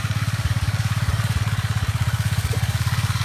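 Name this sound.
tractor engine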